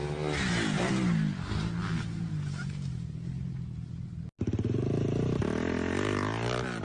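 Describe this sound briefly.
A run of short clips of dirt bike engines revving and running, rising and falling in pitch, mixed with people's voices and shouts.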